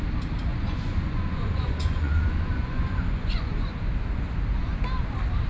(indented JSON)
{
  "title": "Linsen Park, Taipei City - The park at night",
  "date": "2014-02-28 20:13:00",
  "description": "The park at night, Children's play area, Traffic Sound, Environmental sounds\nPlease turn up the volume a little\nBinaural recordings, Sony PCM D100 + Soundman OKM II",
  "latitude": "25.05",
  "longitude": "121.53",
  "timezone": "Asia/Taipei"
}